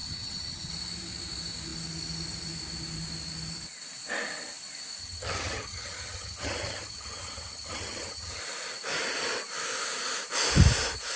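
Heavy breathing close to the microphone, a noisy breath about once a second, over the steady high whine of night insects. A low hum stops suddenly about three and a half seconds in, and a couple of low thumps come near the end.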